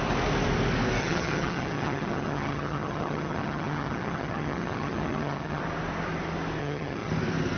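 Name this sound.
road traffic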